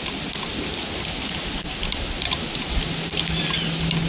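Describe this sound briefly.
Icy winter-storm precipitation ticking irregularly on surfaces.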